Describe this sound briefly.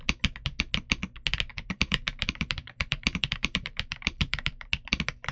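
Fast, continuous typing on an Ajazz AK820 Pro mechanical keyboard with Ajazz Flying Fish linear switches and DS PBT Cherry keycaps: a dense run of keystrokes, broken by a few brief pauses.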